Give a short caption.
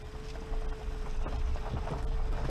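Suzuki Jimny Sierra JB43 driving on a gravel forest track, heard from inside the cabin: a steady low rumble of engine and tyres with scattered small ticks and rattles from the gravel.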